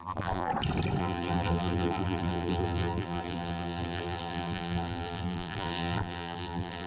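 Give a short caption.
Splashing as the camera goes into the sea.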